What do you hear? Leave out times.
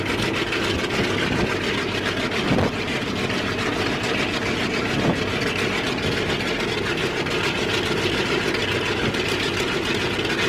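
Ilyushin Il-14T's left engine, a Shvetsov ASh-82T fourteen-cylinder radial, running steadily on a ground run.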